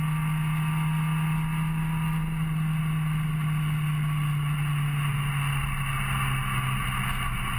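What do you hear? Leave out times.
Suzuki GSR600's inline-four engine running at a steady cruising speed, heard close up from a camera on the bike, with wind and road rush. The engine pitch holds nearly even.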